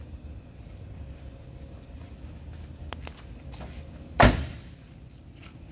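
Driver's door of a 1966 Chevrolet Chevelle 300 shut once with a solid thump about two-thirds of the way through, after a couple of light clicks.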